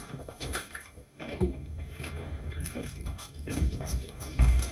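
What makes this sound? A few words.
howl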